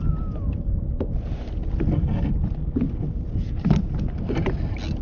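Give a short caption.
Wind on the microphone and water moving around a kayak, with scattered clicks and knocks from a spinning rod and reel being handled while a fish is played.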